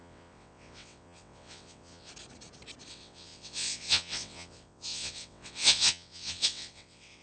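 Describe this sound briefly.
Close handling noises of small objects: several short bursts of scratching and rubbing with a few sharp clicks.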